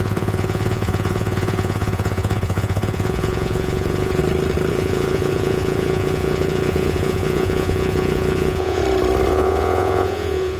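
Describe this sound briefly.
1983 Johnson 15 hp two-stroke outboard motor running steadily just after starting, on its first run after a carburetor rebuild and throttle repair, with its lower unit out of the water.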